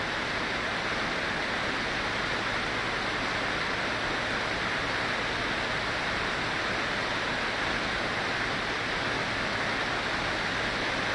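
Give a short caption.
Steady rushing hiss of wind over the onboard camera's microphone on an RC glider in flight, even in level throughout.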